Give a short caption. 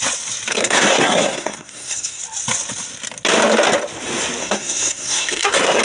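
Sand and gravel being tipped and shovelled.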